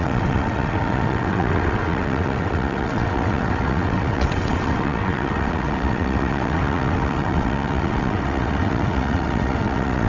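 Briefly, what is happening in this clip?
A truck engine running steadily.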